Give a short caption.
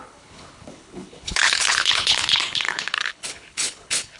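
Hand sanding of the cast-iron base of a 1930s Craftsman bandsaw.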